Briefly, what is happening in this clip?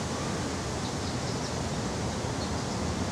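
Steady outdoor background noise, an even hiss, with a few faint short bird calls scattered through.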